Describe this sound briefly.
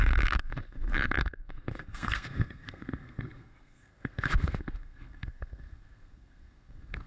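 Scattered rustles, bumps and scrapes close to a wearable camera's microphone as it moves through shoreline grass and reeds.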